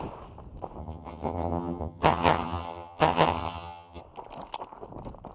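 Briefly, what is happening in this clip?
A string of pistol shots fired mostly in quick pairs, with short pauses between groups as the shooter moves between targets. Steel target plates ring briefly after some of the hits.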